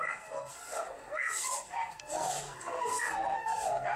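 A chorus of many dogs barking and yelping at once, the calls overlapping without a break.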